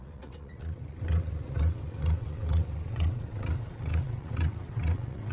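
Tractor engine running with a steady low drone. From about half a second in, an evenly spaced low thump with a click on top comes about twice a second.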